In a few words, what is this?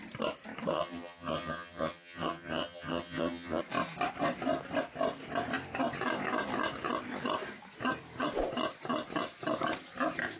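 pig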